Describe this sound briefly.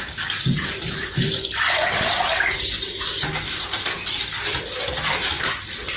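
Whisk stirring a watery vinegar and baking soda mixture in a stainless steel bowl: faint liquid sloshing with many light clicks of the wires against the metal.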